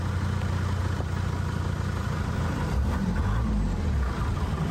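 Engine of an off-road 4x4 heard from inside its cab, running at low revs while crawling over a rocky trail. About four and a half seconds in, its pitch steps up and holds higher as the revs rise.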